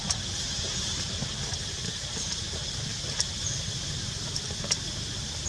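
Outdoor forest ambience: a steady high hiss over a low rumble, broken by a few sharp clicks and some faint short high chirps.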